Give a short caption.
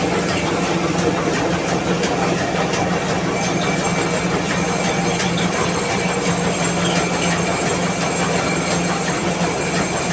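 Mini rice mill running steadily while milling rice: a steady hum under dense, unbroken machine noise.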